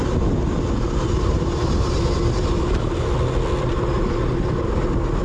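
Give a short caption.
Steady wind rush on the microphone and road rumble from a road bike racing at speed in a criterium, with a constant hum running through it.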